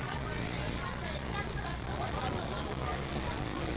Walking in the traditional market, lunar New Year, traffic sound
Binaural recordings, Sony PCM D100+ Soundman OKM II
Dalin Township, Chiayi County, Taiwan, 15 February, 10:21